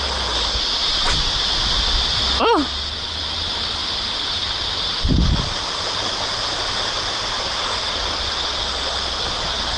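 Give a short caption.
Creek water running over rocks, a steady rushing hiss.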